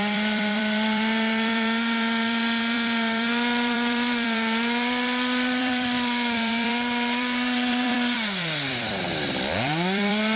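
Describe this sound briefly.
Petrol chainsaw cutting the tops off wooden bridge piles.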